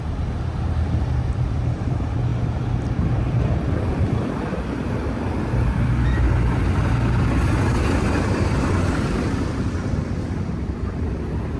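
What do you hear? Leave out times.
Diesel engines of a queue of heavy lorries running with a steady low rumble that grows louder as the bike rides along the line.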